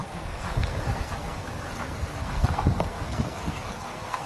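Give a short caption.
A ridden dressage horse's hoofbeats on the arena footing: a run of dull, fairly quiet thuds.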